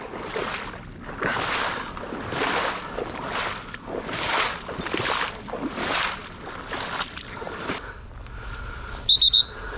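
Footsteps sloshing through shallow water and mud, roughly one step a second. Near the end come three short, sharp blasts on a whistle in quick succession, the loudest sound.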